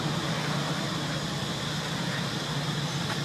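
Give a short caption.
Steady low hum of a motor over background noise.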